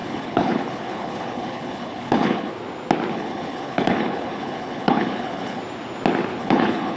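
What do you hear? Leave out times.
Fireworks going off.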